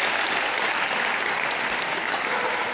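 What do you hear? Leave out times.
Audience applauding.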